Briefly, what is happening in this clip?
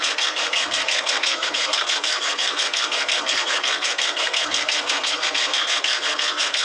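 Small toy DC motor running at a steady high buzz, driving a homemade miniature chaff cutter's flywheel through a rubber-band belt as grass is fed in to be chopped.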